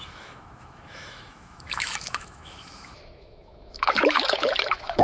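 Shallow water splashing and sloshing as a pike is released by hand: faint trickles at first, then loud splashing about three and a half seconds in, heaviest near the end.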